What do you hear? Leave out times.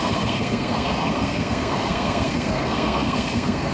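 Taiwan Railways E1000 push-pull Tze-Chiang express passing.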